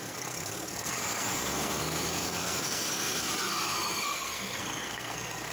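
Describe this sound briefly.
1998 Cummins ISM inline-six diesel engine on a test run, running steadily near idle.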